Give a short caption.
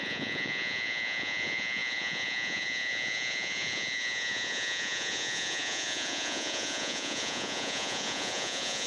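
McDonnell Douglas MD-11 trijet on final approach: its three jet engines run at approach power with a steady rush and a high fan whine.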